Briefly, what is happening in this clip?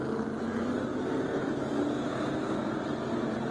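Several winged oval-racing stock cars' engines running together at racing speed. Many overlapping engine notes rise and fall as the cars accelerate and lift around the oval, at a steady, loud level.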